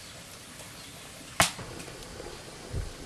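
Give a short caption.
Cooking at a wood-fired stove: scattered sharp clicks and knocks of chopsticks stirring sticky rice in a steaming pot, over a steady hiss.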